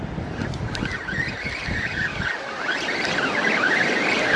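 Spinning reel being cranked to reel in a fish, its gears whirring with a wavering tone from about half a second in. Wind buffets the microphone, with surf behind.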